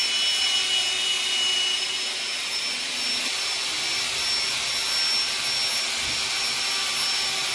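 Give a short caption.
A steady high-pitched hiss with a thin steady whistle above it.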